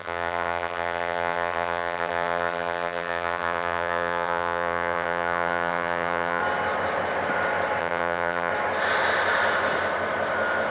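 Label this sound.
train horn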